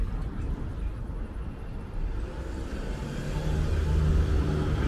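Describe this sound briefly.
Road traffic: cars driving past.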